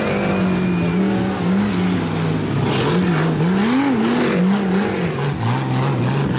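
Off-road race car's engine revving hard, its pitch repeatedly climbing and dropping with throttle and gear changes, with a rising run near the end.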